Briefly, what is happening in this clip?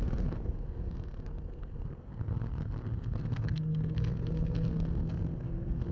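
Mazda MX-5 race car's four-cylinder engine heard from inside the open cabin, running hard at track speed with wind and road noise.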